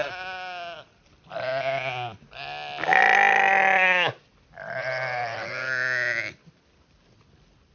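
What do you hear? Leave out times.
Sheep bleating.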